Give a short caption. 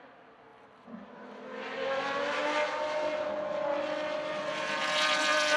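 Pagani Zonda track car's V12 accelerating hard toward and past, getting louder and higher as it comes closer.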